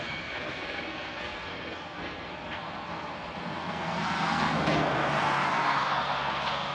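Freight train of loaded mineral wagons rolling along the narrow-gauge track: a steady rumble with faint high tones early, swelling into a louder rushing noise about four seconds in.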